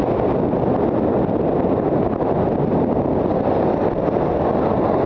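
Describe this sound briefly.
Steady wind rush on a helmet-mounted action camera's microphone while skiing downhill, an even low rushing noise throughout.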